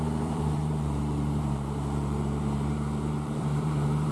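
Scania P380 truck's straight-six diesel engine under heavy load, pulling a lowbed trailer with a crane slowly uphill. The engine drones loud and low at a steady pitch.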